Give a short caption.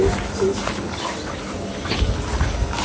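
Footsteps on grass and dirt, walking at an even pace.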